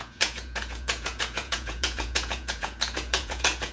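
A rapid, even series of light clicks or taps, about eight a second, starting about half a second in.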